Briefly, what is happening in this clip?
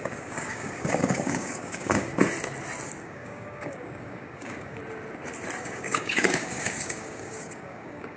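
Cardboard shipping box being torn open by hand: tape and flaps ripped and crumpled in crackling tears and clatters.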